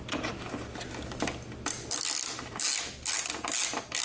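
Hand socket ratchet on an extension clicking in several short runs as it drives a screw home.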